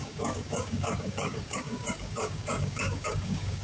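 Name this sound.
scissors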